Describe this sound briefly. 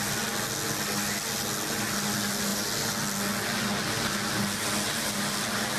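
500-bar high-pressure washer jet blasting mud off a tank's road wheels and tracks: a loud, steady hiss of spray over a steady machine drone.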